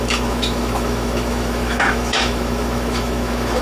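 A few faint, unevenly spaced clicks and taps of a kitchen knife against a plate and cutting board, with two sharper clicks about two seconds in, over a faint steady hum.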